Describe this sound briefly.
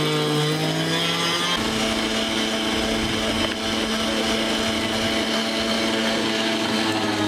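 Electric meat grinder motor running while mincing fish and vegetables, its hum shifting pitch as the load changes.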